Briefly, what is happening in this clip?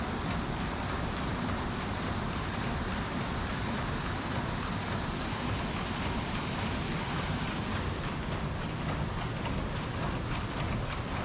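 Water rushing hard through the wheel pit of a water-powered sawmill, a loud steady gush, with the mill's drive machinery clattering over it.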